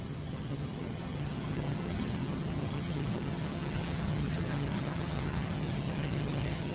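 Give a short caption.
Ocean surf breaking on a sandy beach.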